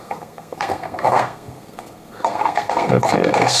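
A few light clicks and some scraping from handling a cat scratching post's sisal-wrapped section on its threaded bolt as it is turned and lifted off. A man's voice comes in near the end.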